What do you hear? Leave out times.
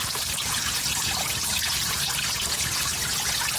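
A steady, soft trickle of liquid with many small splashes and drips.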